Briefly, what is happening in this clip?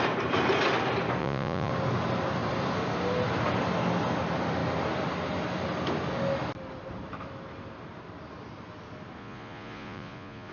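CAT 329E hydraulic excavator's diesel engine and hydraulics running steadily with a held whine, while its demolition grapple knocks and clatters through brick and timber rubble.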